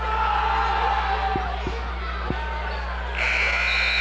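Crowd murmur in a gymnasium with three basketball bounces on the hardwood floor, then, about three seconds in, a loud, steady, high-pitched signal tone lasting a little over a second during a free-throw stoppage.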